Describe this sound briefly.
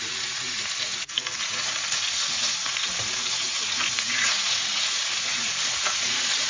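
Boneless chicken thighs sizzling and crackling in oil on a grill pan over high heat, a steady hiss with scattered pops.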